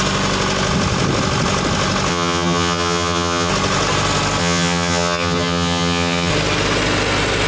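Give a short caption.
1989 John Deere 410C backhoe loader's diesel engine running steadily as the backhoe arm and loader are worked hydraulically, its note changing a few times as the load shifts.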